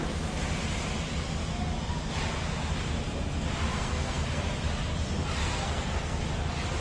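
Steady low rumble and hiss of fish-market background noise, with no distinct knocks or cuts.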